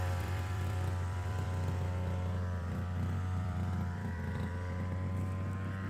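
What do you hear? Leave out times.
A small engine running steadily at an even pitch, slowly growing fainter.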